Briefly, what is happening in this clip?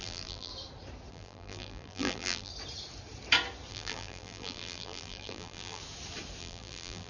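Loose hay rustling in repeated soft swishes as it is forked and tossed across a shed floor, with a few short, sharp bird chirps between.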